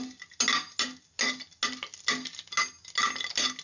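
Metal slotted spatula stirring whole spices frying in oil in a pressure cooker pot, scraping and knocking against the pot about twice a second, each stroke with a short metallic ring.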